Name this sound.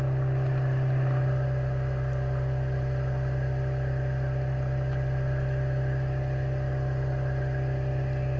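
outboard motor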